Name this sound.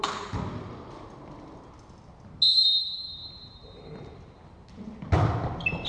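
whistle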